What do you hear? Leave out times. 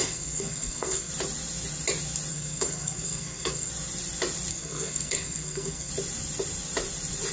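Wooden spatula knocking and scraping against a metal wok while garlic is stirred frying in oil, over a faint steady sizzle.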